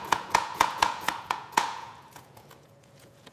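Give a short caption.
Kitchen knife slicing an onion on a cutting board.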